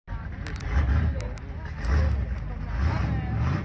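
Engines of a Pontiac Trans Am and an Audi S2 Coupe running at the drag-race start line, low-pitched and swelling in revs a few times while the cars wait to launch.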